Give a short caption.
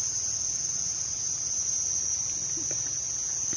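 A steady high-pitched insect drone, crickets or cicadas, runs throughout.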